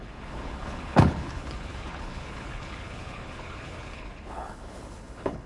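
Film sound of a car in the rain: a steady hiss over a low rumble, with one sharp thud about a second in and a few light clicks near the end.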